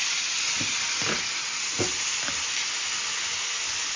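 Sliced sausage and smoked meats sizzling steadily in a dry frying pan, with a few light knocks.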